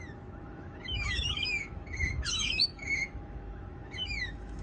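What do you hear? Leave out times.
Rainbow lorikeets screeching.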